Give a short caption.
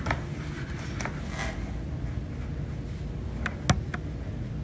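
Plastic cosmetic tubes and their flip-top caps being handled: a few scattered light clicks and taps.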